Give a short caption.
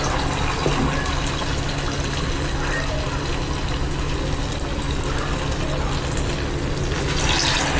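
Balls of idli-batter bonda frying in hot oil in a small aluminium pan.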